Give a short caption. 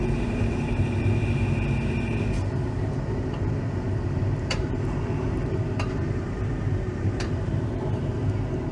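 Glassware clinking: a glass flask knocks a few times against a glass jar as blue nitric acid solution is poured into it, over a steady low rumble of lab equipment running.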